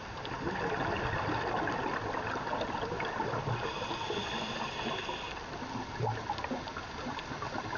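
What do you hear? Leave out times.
Underwater scuba breathing through a regulator.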